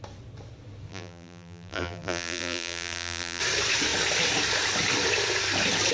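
A few faint shaving-brush strokes, then a bathroom tap is turned on about two seconds in and runs steadily into the sink for about four seconds before being shut off near the end.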